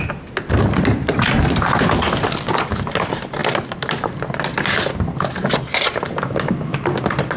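Plastic packaging of a putty-filled toy blood bag crinkling and clicking as hands squeeze, lift and turn it, a rapid, irregular run of small rustles and clicks, with a soft knock on the tabletop about half a second in.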